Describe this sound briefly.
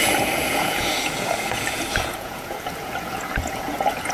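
Scuba diver's regulator breathing heard underwater.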